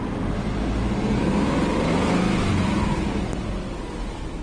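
Subaru Impreza 1.5i-L's EL15 1.5-litre flat-four engine blipped once while parked, rising in pitch to a peak about two seconds in and falling back to idle, heard from inside the cabin.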